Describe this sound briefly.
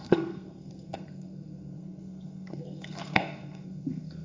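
Vinegar poured from a plastic bottle into open glass jars of vegetables to top up the brine, with four sharp clinks of glass or bottle on the jars.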